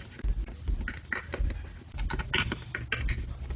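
Light, irregular taps and clicks of small plastic Littlest Pet Shop figures being handled and hopped along a surface, with a sharper click near the end.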